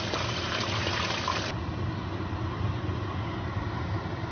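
Chicken drumsticks sizzling in hot oil in a frying pan, a steady hiss with fine crackles. About two seconds in it cuts to a duller, steady low hum.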